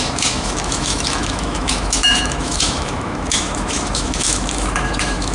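Crisp deep-fried maida puris being broken apart by hand: an irregular run of sharp crackles and snaps, with a couple of light clinks as pieces land on a ceramic plate.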